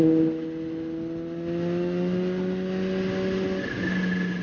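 Kawasaki Ninja H2's supercharged inline-four pulling away under throttle. It opens with a brief louder burst, then its pitch climbs steadily for nearly four seconds before dropping near the end, as at a gear change.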